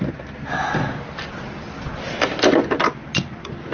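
Plastic Lego pieces clicking and knocking against each other as they are handled, a quick cluster of sharp clicks in the second half with the loudest near the end.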